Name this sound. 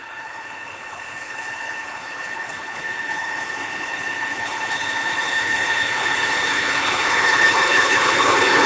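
passenger train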